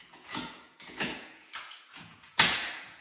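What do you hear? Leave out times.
A series of about a dozen irregular knocks as wooden shims are tapped into the gap between the door jamb and the framing at the hinge, to set the door's reveal.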